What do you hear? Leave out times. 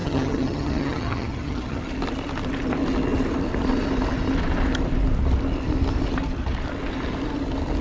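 Giant Trance full-suspension mountain bike descending a dirt trail at speed: wind rushing over the camera mic and knobby tyres rumbling over the dirt, with a steady hum and frequent short knocks and rattles as the bike hits bumps and roots.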